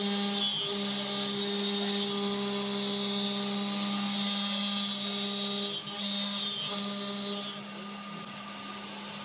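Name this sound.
CNC router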